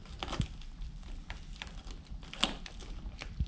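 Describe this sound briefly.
Small cardboard parcel being opened by hand: irregular crinkling, rustling and tearing as the tape and cardboard are pulled.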